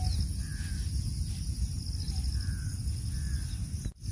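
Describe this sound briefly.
Outdoor rural ambience.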